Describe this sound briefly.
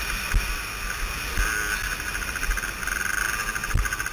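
Suzuki DS80's small two-stroke single-cylinder engine running under way on a dirt bike, its revs rising and falling with the throttle. Wind buffets the helmet-mounted microphone, with low thumps from the ride.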